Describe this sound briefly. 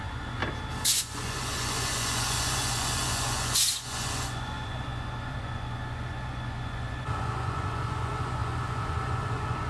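A QSY diesel-electric locomotive idles at a standstill.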